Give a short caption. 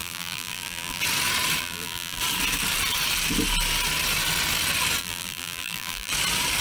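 Small 1.5-volt toy motor of a battery-operated toy helicopter running steadily, a buzzing whir as it spins the main rotor.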